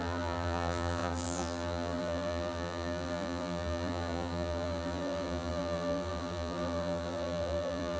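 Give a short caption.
Electric Sprinter train running, heard from the driver's cab: a steady rolling rumble with a motor whine that drifts slowly in pitch. Occasional clicks come from the wheels over rail joints and points, with a few brief high squeaks.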